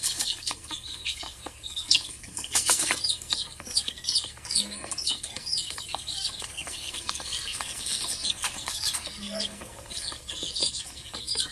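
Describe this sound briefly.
A flock of young chicks peeping without pause: a dense run of short, high, falling cheeps, with occasional sharp clicks.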